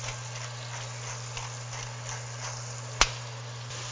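Red onion, ginger and garlic frying in vegetable oil in a pot: a steady light sizzle over a low hum, with one sharp knock a little after three seconds in.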